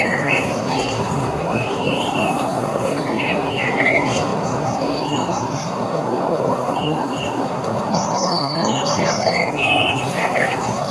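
European goldfinches twittering and calling in short, scattered chirps over a steady background hiss, with the busiest twitter near the start and again about two-thirds of the way in.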